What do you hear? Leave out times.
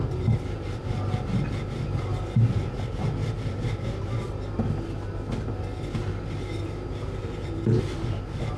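Puff pastry being handled and rolled out with a wooden rolling pin on a floured granite countertop: faint rubbing, with a few knocks on the counter.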